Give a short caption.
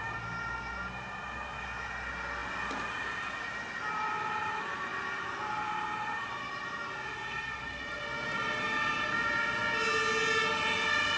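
German two-tone emergency-vehicle siren (Martinshorn) alternating steadily between a high and a low note.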